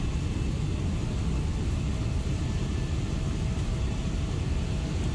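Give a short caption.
Cabin noise of a Boeing 777-300ER taxiing: a loud, steady low rumble of the jet engines and the airframe rolling on the ground, heard from inside the cabin.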